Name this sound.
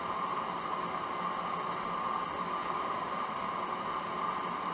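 washing machine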